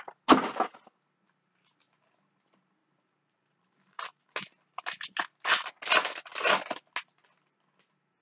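Foil trading-card pack wrapper crinkling and tearing open in a run of short rustles, densest about four to seven seconds in, after a few sharper rustles near the start.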